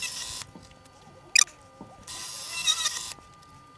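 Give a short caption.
Fast-forwarded (20×) sound of countersinking small 2.5 mm holes in a POM plate for M2 screw heads.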